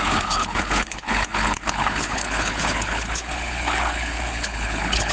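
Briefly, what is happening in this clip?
Small crawler bulldozer's engine running steadily under load.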